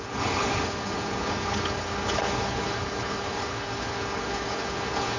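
Steady electrical mains hum. Faint handling noise and a single small click about two and a half seconds in come from fingers setting a gauge needle on the plastic instrument cluster.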